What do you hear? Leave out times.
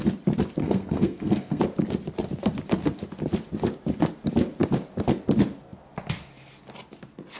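Plastic food storage container with a snap-on lid being handled with a few clicks and taps.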